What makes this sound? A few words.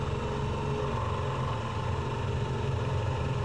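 power drill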